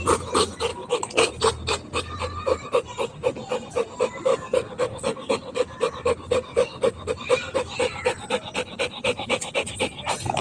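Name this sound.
dog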